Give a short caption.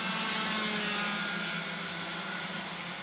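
A pack of 60cc two-stroke racing karts running at high revs, many engine notes overlapping and rising and falling in pitch.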